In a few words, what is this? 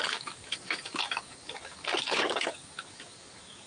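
plastic packaging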